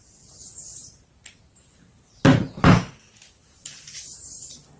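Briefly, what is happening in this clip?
Plastic cell holder of a dismantled Ryobi battery pack, loaded with lithium-ion cells, being handled, with knocks and clunks against the workbench.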